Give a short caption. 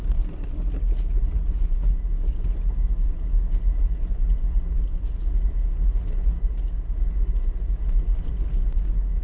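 Suzuki 4x4 crawling over a rough stony track, heard from inside the cabin: a steady low engine and drivetrain rumble, with a few brief knocks and rattles as it goes over bumps.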